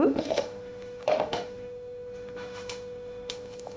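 A short spoken word at the start and a brief sound about a second later, then a few faint light clicks, over a faint steady high-pitched hum.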